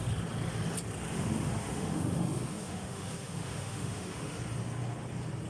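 Street traffic passing close by: a small truck, motorcycles and cars running, heard as a steady low rumble.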